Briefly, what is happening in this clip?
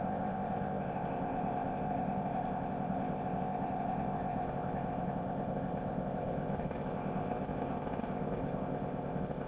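Sport motorcycle engine running at a steady cruise, heard from on the bike.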